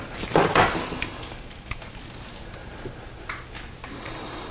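Sash cord being handled and pulled at the wooden window jamb: two sharp clicks about half a second in, then faint rustling and light ticks.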